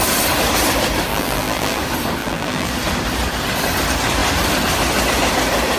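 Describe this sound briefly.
Freight train of loaded flatcars rolling past close by: a steady rumble of steel wheels on the rails with clickety-clack over the rail joints.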